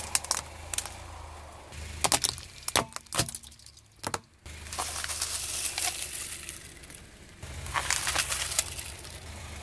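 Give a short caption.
A car tyre rolling slowly over plastic toys and crushing them: repeated sharp cracks and crunches of plastic breaking and fragments scattering, over the low rumble of the car. The sound comes in several separate takes with abrupt cuts between them.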